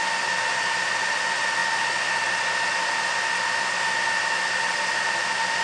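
Cooling fans of a Tyan Transport GT24 1U rackmount server running steadily: an even rushing hiss with a steady whine at two pitches.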